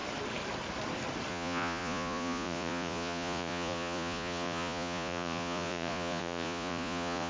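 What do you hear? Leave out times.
Fountain jets splashing into a shallow pool: a steady rush of falling and running water.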